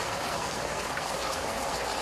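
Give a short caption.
Pork in shrimp-paste sauce simmering in a pan: a steady bubbling hiss.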